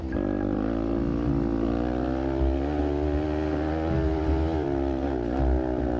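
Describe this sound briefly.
Trail motorcycle engine running hard under load, its revs rising and dipping over and over as the throttle is worked, with no break in the sound.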